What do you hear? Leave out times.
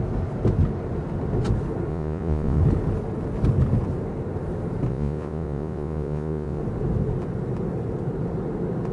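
Tyre and road noise heard inside the cabin of a Tesla Model 3 electric car driving onto the freeway: a steady low rumble, with a few brief thumps.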